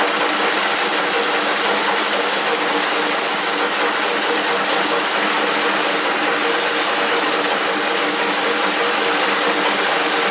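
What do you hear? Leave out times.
1K62 geared-head lathe running steadily with an even gearbox whine.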